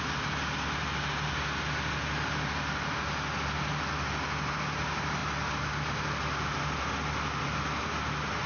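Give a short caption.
Pump boat (motorized outrigger bangka) engine running at a steady drone, with the rush of water from the boat's wake.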